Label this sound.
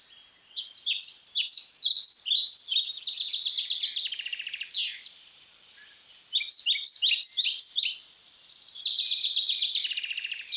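bird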